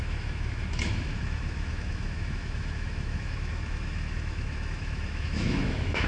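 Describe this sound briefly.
Yamaha FJR1300's inline-four engine idling steadily with the bike at a standstill.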